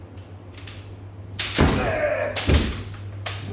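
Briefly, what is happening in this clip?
Kendo sparring: sharp clacks of bamboo shinai striking.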